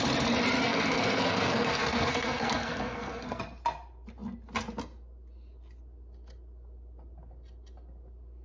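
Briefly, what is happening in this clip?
A few sharp clicks and knocks.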